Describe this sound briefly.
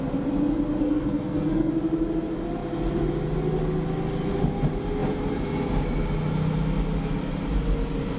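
Berlin S-Bahn class 480 electric train heard inside the passenger car: the traction motor whine rises slowly in pitch as the train gathers speed, over rolling rumble and a steady low drone. The uploader finds the drone strange.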